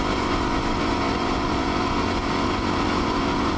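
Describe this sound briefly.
Suzuki DR-Z400's single-cylinder four-stroke engine running steadily at cruising speed, heard from on board the moving bike.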